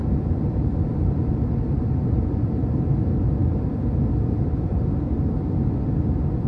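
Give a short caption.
Steady engine and airflow noise inside the cabin of an Airbus A319-100 on its descent to land, heard from a window seat beside the wing-mounted engine, with a thin steady tone running through it.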